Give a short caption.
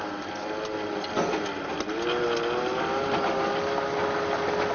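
Vehicle engine running while driving slowly on a dirt road, heard from inside the cab. Its pitch wavers.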